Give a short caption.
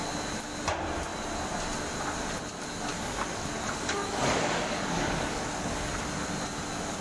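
Steady clatter and rumble of a palm oil mill's fruit conveyor carrying oil palm bunches and loose fruitlets, with irregular knocks as fruit drops down the chute.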